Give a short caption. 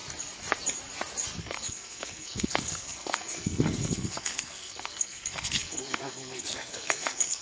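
Footsteps of several people walking on a paved path, a steady run of light shoe scuffs and taps.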